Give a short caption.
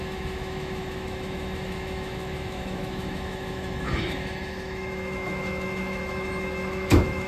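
A natural-gas roll-off truck engine idles.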